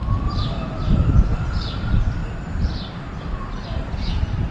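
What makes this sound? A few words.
bird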